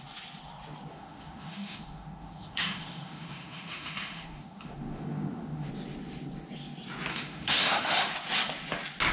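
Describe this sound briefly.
Gritty bonsai soil mix being scooped from a bowl with a plastic scoop and poured into a bonsai pot around the roots.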